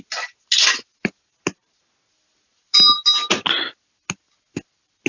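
Scattered short clicks and light knocks, with a brief ringing clink about three seconds in.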